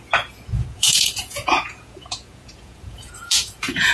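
Potato chunks and sliced onions being dropped by hand into a pot of broth: a handful of short, separate plops and knocks, the sharpest about a second in and another near the end.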